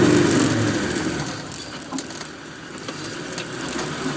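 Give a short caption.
Land Rover Defender engine working under load as it drives over a rutted mud track, heard from inside the cab.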